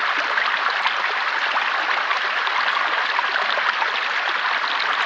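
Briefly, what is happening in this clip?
Small rocky stream running over stones in a shallow spill, a steady rush of water with no change.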